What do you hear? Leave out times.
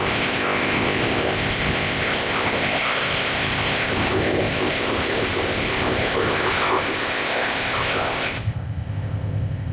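High-pressure car-wash lance blasting a water jet onto a dirt bike's wheel and engine.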